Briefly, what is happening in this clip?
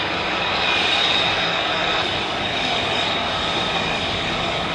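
F-35B's single F135 turbofan engine running at taxi power: a steady jet whine with several high steady tones over a broad rush.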